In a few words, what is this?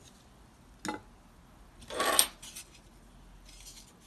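scissors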